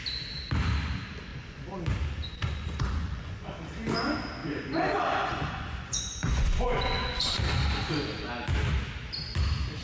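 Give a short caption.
Basketball bouncing and being dribbled on a hardwood gym floor, an irregular run of sharp thuds that echo in a large hall, with players' voices in between.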